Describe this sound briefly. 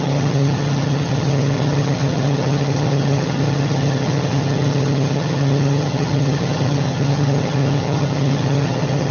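Range hood exhaust fan running with a steady low electric hum.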